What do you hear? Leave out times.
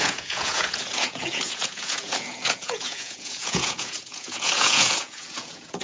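Tissue paper crinkling and rustling as the wrapping is pulled off and out of a new handbag.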